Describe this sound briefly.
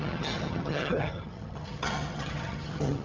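Ball hockey in play on a plastic sport-court floor: scattered sharp knocks and thuds of sticks striking the ball, about a dozen.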